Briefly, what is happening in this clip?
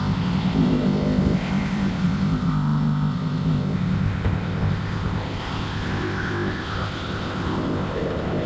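Highway traffic heard from a moving scooter: a steady rumble of engines and tyres from trucks, cars and motorbikes.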